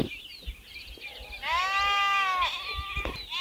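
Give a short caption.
Farm livestock bleating.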